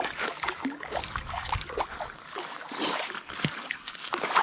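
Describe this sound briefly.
Shallow lake water splashing and sloshing in short, irregular bursts.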